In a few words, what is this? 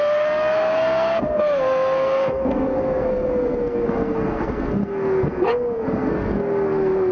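car engine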